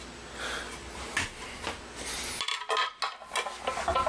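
Light metal clinks and knocks as the timing cover of a GM LS V8 is lifted off the engine and handled, with a denser run of clicks near the end.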